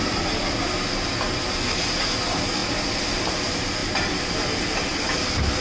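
Steady hissing rush of a high-pressure gas burner and big flames flaring up from a wok being tossed, with a few sharp clicks of metal and a low thump about five and a half seconds in.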